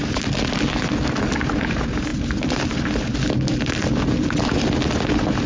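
Blocks of gym chalk being squeezed and crumbled between the hands: continuous dense crunching with many sharp crackling snaps as the chalk breaks into powder.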